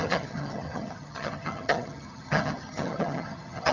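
A blade chopping into wood: several sharp, irregular strikes, over the low, steady run of an excavator engine.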